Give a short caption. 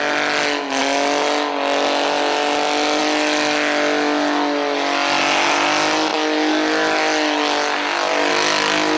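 BMW car engine held at high revs during a smoky burnout.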